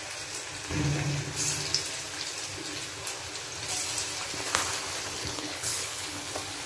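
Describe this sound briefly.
Potato-and-sabudana squares deep-frying in hot oil in a kadhai: a steady sizzle and crackle of bubbling oil with scattered sharp pops.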